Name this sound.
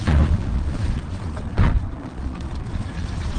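BMX bike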